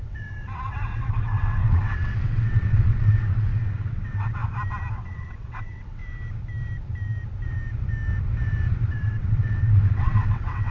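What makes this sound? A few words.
variometer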